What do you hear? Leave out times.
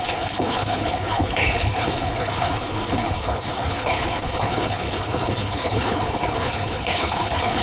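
Hand-cranked plastic meat grinder turning steadily.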